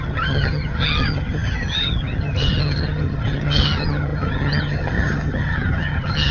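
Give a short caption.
A large flock of waterbirds on open water, many calling over one another: short, harsh, arching calls overlapping continuously, with a steady low hum underneath.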